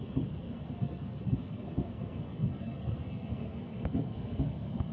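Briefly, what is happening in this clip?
Passenger train coaches rolling slowly past on the rails: a steady low rumble with irregular clunks from the wheels.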